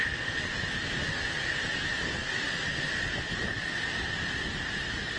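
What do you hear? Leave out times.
Typhoon-force wind blowing hard and steadily with driving rain, a continuous rushing noise carrying a steady high whistle.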